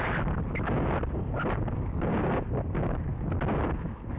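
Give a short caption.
Wind rushing and buffeting over the microphone of a camera carried by a moving inline skater, over the rolling rumble of skate wheels on track asphalt. The noise is loud, steady and uneven, with brief dips and flutters.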